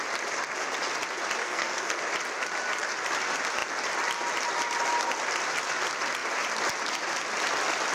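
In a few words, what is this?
applause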